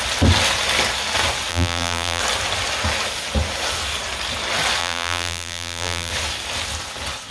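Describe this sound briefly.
Spaghetti, shrimp and cherry tomatoes sizzling in a hot nonstick frying pan while being stirred with a silicone spatula.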